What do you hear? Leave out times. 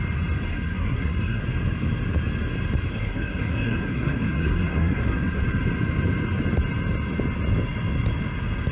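Model train locomotive running along the track, heard from a camera riding on it: a steady motor whine over a low rumble of wheels on the rails, with a few sharp clicks.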